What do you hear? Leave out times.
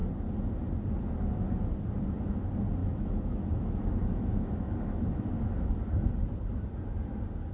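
Steady road noise of a car cruising at highway speed, heard from inside the cabin: a constant low tyre and engine rumble.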